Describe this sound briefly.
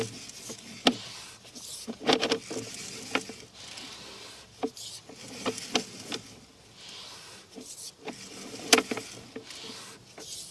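Sewer inspection camera being pushed down a drain pipe: irregular clicks, knocks and scrapes as the push cable is fed and the camera head bumps along the pipe.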